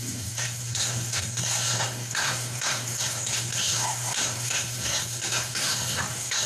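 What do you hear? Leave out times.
A spatula stirring and scraping in a metal wok over a gas burner, over a steady sizzle of frying.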